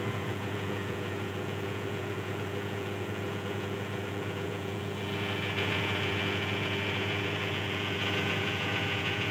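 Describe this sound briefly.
Dürkopp Adler 558 eyelet buttonhole machine running: a steady motor hum.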